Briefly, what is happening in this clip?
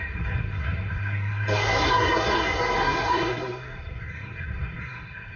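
Union Pacific freight locomotive's air horn sounding for the grade crossing.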